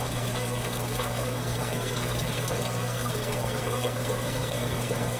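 Running water circulation in a reef aquarium: a steady trickle and splash of moving water over a steady low hum.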